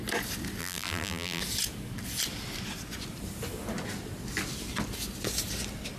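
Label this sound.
card holder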